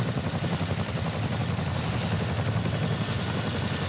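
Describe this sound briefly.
Boeing CH-47 Chinook twin-rotor helicopter running on the ground: its two turboshaft engines give a steady high whine over the rapid low chop of the tandem rotor blades, loud and even.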